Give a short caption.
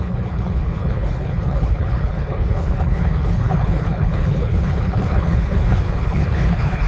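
Steady road and wind noise inside a Jeep's cabin while driving at highway speed: a continuous deep rumble with hiss over it.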